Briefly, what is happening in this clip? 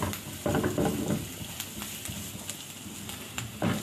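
Chopped onion sizzling as it fries in oil in a non-stick pan.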